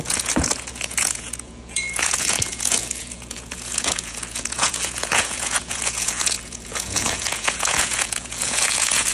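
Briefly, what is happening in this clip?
Hands unpacking a cardboard shipping box: cardboard and paper rustling and scraping, and plastic bubble wrap crinkling, in irregular bursts with a few sharp knocks.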